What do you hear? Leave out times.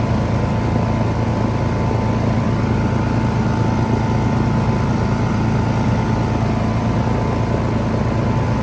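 2016 Trane XR14 3-ton heat pump's outdoor unit running steadily in cooling mode: the Alliance scroll compressor's steady low hum under the condenser fan's airflow noise, with a faint high tone above.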